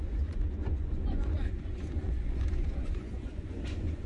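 Car driving slowly along an unpaved road, heard from inside the cabin as a steady low rumble of engine and tyres.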